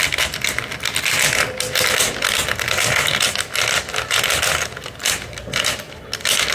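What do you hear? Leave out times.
Stickerless plastic 3×3 speed cube being turned fast by hand in a timed solve: rapid runs of clicking layer turns, broken by a few short pauses.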